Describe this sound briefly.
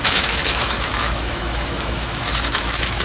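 Clear plastic protective film on a diamond painting canvas crinkling and rustling as hands smooth and press it down, with a few light crackles.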